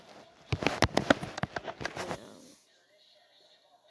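Handling noise: a rapid, irregular run of loud clicks and knocks from fingers and a plastic Lego minifigure rubbing and bumping right against the camera's microphone, stopping under three seconds in.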